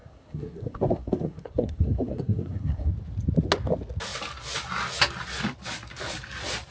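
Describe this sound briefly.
A short straw hand broom sweeping snow and dirt across wooden floorboards into a plastic dustpan, in quick repeated scratchy strokes.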